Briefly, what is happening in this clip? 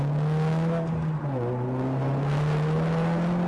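Car engine accelerating, heard from inside the cabin.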